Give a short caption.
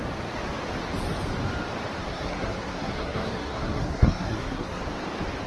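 Whitewater rapids rushing around an inflatable raft, a steady loud wash of water with wind on the microphone.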